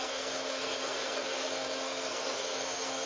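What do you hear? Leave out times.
CNC router spindle running steadily.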